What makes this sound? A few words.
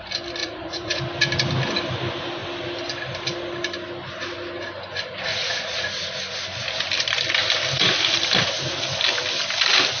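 scraping on wood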